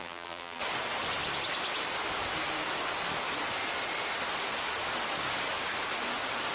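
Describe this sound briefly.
Steady rush of a nearby river flowing.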